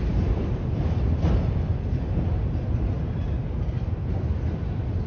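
Norfolk Southern freight train's autorack cars rolling past on steel wheels: a steady low rumble of wheels on rail, with one brief click of wheels over a rail joint about one and a half seconds in.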